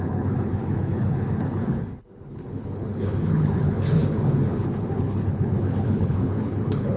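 Steady, rough rumbling run of a Sound Chaser, a small motorised toy record player with its stylus riding a track made of cut vinyl record pieces. It cuts out for a moment about one and a half seconds in, then resumes.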